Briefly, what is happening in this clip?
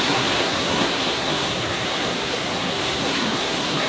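Steady rush of a swollen, fast-flowing river.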